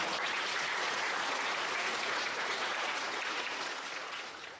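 Applause from a hall full of seated schoolchildren and staff, many hands clapping at once; it starts suddenly and dies away near the end.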